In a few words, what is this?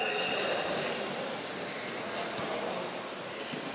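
whistle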